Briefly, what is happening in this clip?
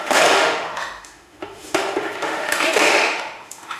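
Terriers nosing and pawing at hard plastic treat-puzzle toys on a tile floor: irregular clacks, knocks and scraping of the plastic pieces and boards, on and off.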